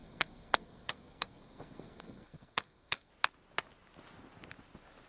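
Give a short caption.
A hiker walking on hard, frozen snow makes sharp clicks in a walking rhythm.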